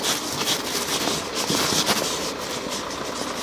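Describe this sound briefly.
Dense, gritty scraping and crackling of a plastic toy horse being moved over rough asphalt, with handling rub from a phone close to the microphone.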